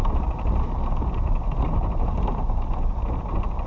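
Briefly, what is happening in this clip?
Small cart driving steadily along a gravel road: a continuous running noise with tyre rumble over the gravel.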